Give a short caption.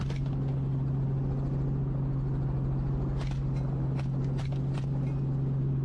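Helicopter drone heard from inside the cabin, with a semi-automatic rifle fired in quick strings of shots.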